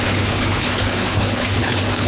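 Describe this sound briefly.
Pakoras deep-frying in a pan of hot oil: a steady sizzling hiss with scattered small pops, over a low steady hum.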